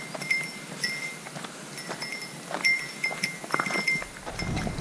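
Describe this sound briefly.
A small bell jingling over and over at a walking pace, with light footsteps on a dirt trail.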